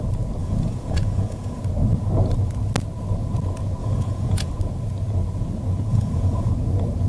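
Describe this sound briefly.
Car cabin road noise: a steady low rumble from a car driving along.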